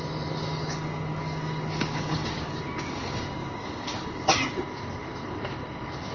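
Railway-station ambience: a steady low hum that fades out by about halfway, and a single sharp knock about two-thirds of the way through.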